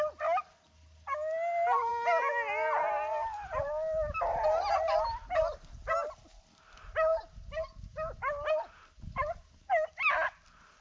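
Rabbit-hunting hounds baying on a rabbit's trail, more than one dog at once: long drawn-out howls at first, then quicker short yelps in the second half.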